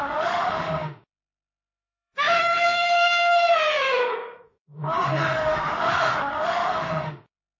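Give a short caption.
An elephant trumpeting.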